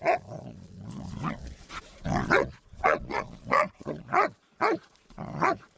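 A German Wachtelhund growling, then giving a quick run of short, sharp barks about twice a second as it worries a shot deer's carcass with its teeth.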